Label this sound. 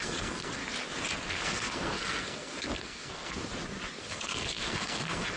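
skis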